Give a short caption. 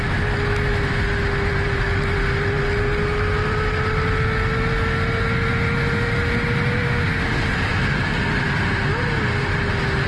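2012 Kawasaki ZX-6R's 599 cc inline-four, through an M4 Tech 1 exhaust, heard from the rider's seat.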